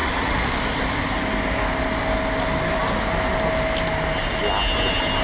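Outdoor street noise: a low steady rumble with a thin steady hum running through most of it.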